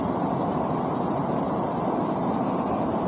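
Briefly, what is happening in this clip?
Insects shrilling in a steady high-pitched drone.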